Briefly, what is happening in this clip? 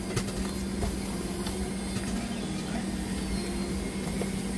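Steady cabin hum of a Boeing 717 parked at the gate, with one constant low tone over a low rumble, a few faint clicks and faint passenger murmur.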